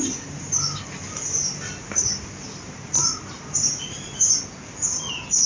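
A bird chirping over and over, short high chirps about twice a second, with a few lower sliding notes in the second half.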